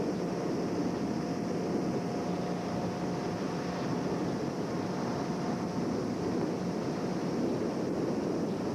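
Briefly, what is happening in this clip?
Tow boat's engine running steadily at speed, a faint steady drone under a continuous rush of water spray and wind noise on the microphone.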